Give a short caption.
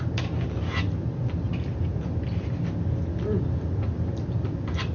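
A person chewing and biting crunchy fried tortilla pieces of nacho tacos close to the microphone.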